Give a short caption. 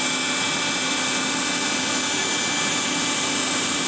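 CNC router spindle running steadily with a small chamfer bit cutting a light chamfer along the slots of a wooden card tile.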